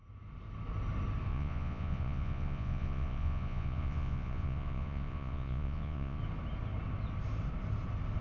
Rhyolite Mine
Quartz, rhyolite, mine, Goethe, Background Listening Post
Petersberg, Germany